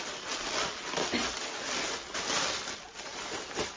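Clear plastic packaging bag crinkling and rustling in irregular crackles as a faux fur jacket is pulled out of it.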